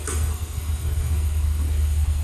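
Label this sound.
computer mouse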